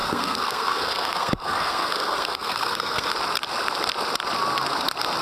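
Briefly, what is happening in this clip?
Water from splash-pad sprays and fountains pattering down steadily like rain, with a few sharp clicks and brief dropouts where drops hit the camera.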